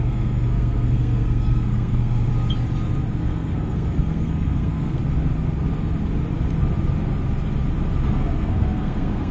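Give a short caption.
Old MTR Island Line M-Train running, heard from inside the car: a steady rumble of wheels on rail and running gear.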